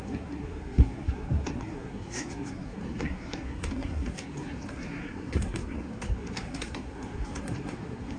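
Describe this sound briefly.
A kitten's light pawsteps and claw clicks on carpet and against a mirror: faint scattered ticks throughout.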